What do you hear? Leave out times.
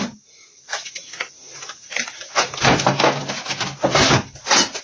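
Repeated clicks, knocks and scraping of hand tools and scissors working a rubber tyre-repair patch on a metal workbench.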